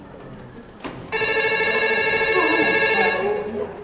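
A telephone ringing: one ring about two seconds long, starting a little over a second in.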